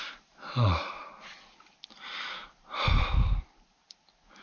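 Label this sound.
breathing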